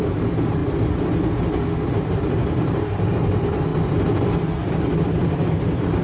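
Vehicle engine and road noise: a steady low rumble with a droning hum as the vehicle drives along a snowy road.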